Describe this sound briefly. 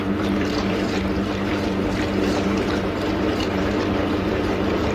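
Laboratory apparatus running with a steady motor hum while a large glass flask holding a seawater sample with sediment turns, the water sloshing and splashing inside it.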